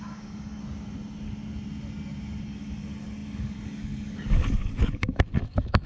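A steady low hum with a faint rumble, then from about four and a half seconds in, footsteps in sneakers scuffing and crunching over rocks and grit, several a second.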